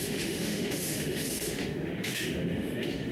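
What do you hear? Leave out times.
Whiteboard being erased and written on with a dry-erase marker.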